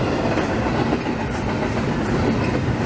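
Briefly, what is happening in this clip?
CSX double-stack intermodal freight train passing close by: steady, loud noise of the well cars' wheels rolling on the rails.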